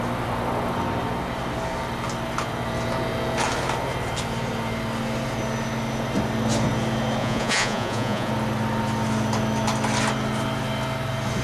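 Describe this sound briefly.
Sharp clicks from a Kydex holster as a pistol is drawn and snapped back in.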